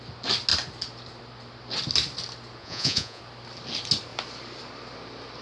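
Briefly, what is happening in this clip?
A dog pouncing on a hardwood floor at a laser dot: its paws thump and its claws scrabble on the wood in about six short, irregular bursts.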